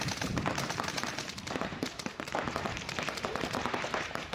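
Paintball markers firing rapid strings of shots, a fast, dense popping that runs throughout.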